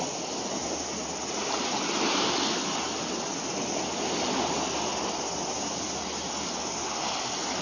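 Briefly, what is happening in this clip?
Harbour waterfront ambience.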